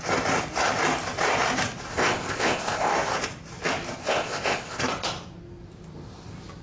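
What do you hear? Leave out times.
A Calciper hand saw with triple-ground teeth cutting through a dry wooden batten in quick back-and-forth strokes, the teeth rasping through the wood, with two short pauses.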